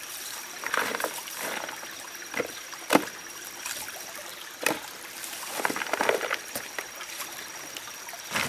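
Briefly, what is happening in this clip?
Irregular splashing and sloshing of water, mixed with scattered knocks and short rustling sounds.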